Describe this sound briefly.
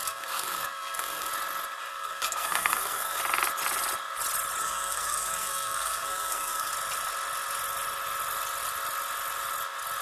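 A cloth rubbing dark stain into a wooden gunstock, a scratchy hiss with small clicks, over a steady electric whir with several fixed tones.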